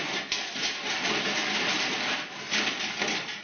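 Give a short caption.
Close, loud rustling and knocking as the camera is picked up and repositioned, with a canvas work jacket brushing against the microphone.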